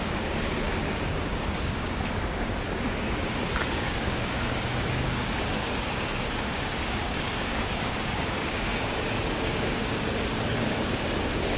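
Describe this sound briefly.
Wind buffeting an outdoor microphone: a steady low rumbling noise.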